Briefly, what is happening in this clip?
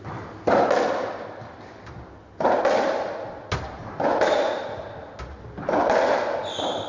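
Racketball rally on a squash court.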